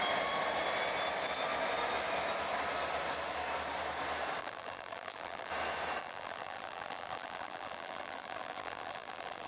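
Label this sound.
diesel locomotive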